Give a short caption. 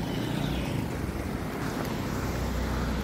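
City street traffic: car engines running and vehicles driving past.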